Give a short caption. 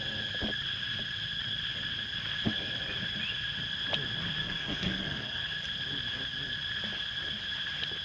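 Steady, continuous high-pitched drone of forest insects, holding two even pitches throughout, with a few sharp clicks scattered through it.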